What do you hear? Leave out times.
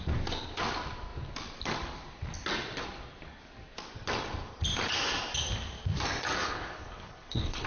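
A long squash rally.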